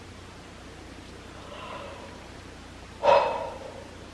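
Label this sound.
plastic case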